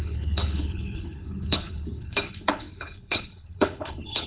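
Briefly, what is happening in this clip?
Wooden spatula stirring peeled melon seeds around a hot stainless steel pan, scraping, with many sharp irregular clicks as the seeds start to crackle while they roast.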